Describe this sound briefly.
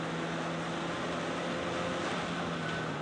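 Mitsubishi Lancer Evolution III's turbocharged four-cylinder engine at speed, heard from inside the cabin over road and wind noise.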